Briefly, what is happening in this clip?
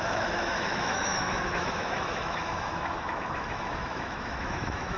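Volantex Atomic 792-4 RC race boat's brushless electric motor whining as the boat runs close past and turns.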